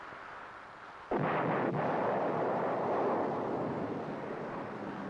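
A rock-blasting explosion goes off about a second in: a sudden bang, then a long noisy tail that slowly fades over about four seconds. Before it there is only the steady hiss of an old film soundtrack.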